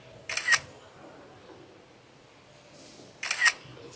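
Two sharp double clicks, about three seconds apart, each over in about a quarter of a second.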